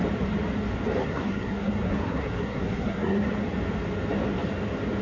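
Keikyu electric train running at speed, heard from inside the passenger car: a steady rumble of wheels on rails with a constant low hum.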